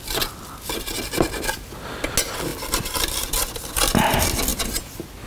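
Slotted metal spatula scraping along the inner sides of a baking dish to loosen a set slab of marshmallow, with uneven scrapes and a few sharp clicks of metal against the dish.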